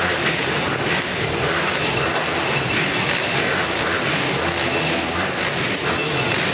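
Several motocross bikes' engines running together at the start line, a dense, steady engine noise with uneven pulsing, echoing in a large indoor hall.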